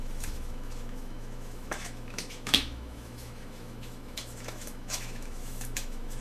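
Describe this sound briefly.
Trading cards and card packaging being handled: scattered small clicks, rustles and scrapes.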